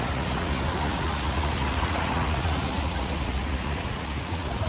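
City street traffic on a wet road: a steady wash of tyre hiss and engine rumble from passing cars, with faint crowd chatter.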